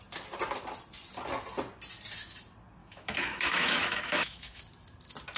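Stainless steel kitchenware being handled: a series of metallic clinks and scrapes, with a longer scraping stretch a little past halfway.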